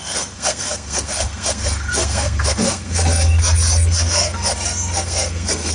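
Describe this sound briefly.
Small grains rustling and rattling in a shallow bamboo winnowing tray as it is shaken in short, repeated strokes, faint, over a steady low hum.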